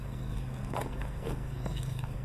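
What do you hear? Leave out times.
Close-miked crunching and chewing of raw rice-field crab and green papaya salad: irregular sharp crunches and crackles as crab shell is bitten and broken apart.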